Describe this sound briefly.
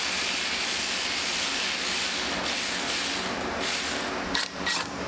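Steady rushing noise.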